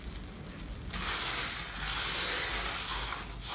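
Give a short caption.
Slime being stretched, squeezed and pressed by hand in plastic tubs, making a steady crackling hiss of small bubbles popping, with a few sharp pops. The slimes are fluffy cotton slime and bubbly foam slimes.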